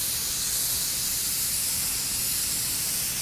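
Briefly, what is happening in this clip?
Iwata airbrush spraying paint.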